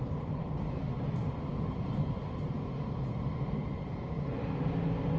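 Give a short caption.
Inside a Kawasaki Nippon Sharyo C751B metro car running at speed.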